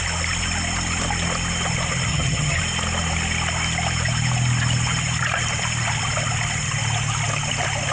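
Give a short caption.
Shallow stream trickling steadily over rocks, with scattered sharp clicks and small splashes as a machete trims bamboo shoots in the water.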